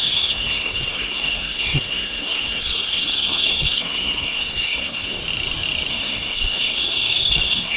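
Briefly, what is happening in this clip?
Insects, crickets, chirping steadily in a high, pulsing chorus.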